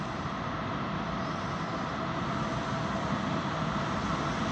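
Train approaching a station platform from a distance: a steady rumble with a faint high steady note, slowly growing louder.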